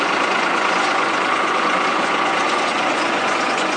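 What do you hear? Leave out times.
Tractor engine and a Kartar straw baler running steadily together while working through paddy straw, a continuous mechanical din with a constant high hum.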